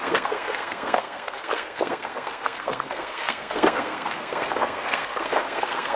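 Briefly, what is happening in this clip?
Boots wading through shallow, muddy river water, each step a sloshing splash in an irregular run.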